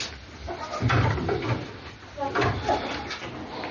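Hens giving a few faint, short, low calls: once about a second in, and a few more in the second half.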